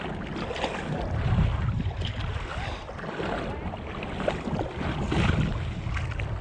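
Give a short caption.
Wind buffeting the microphone in gusts, over water sloshing and splashing in the shallows.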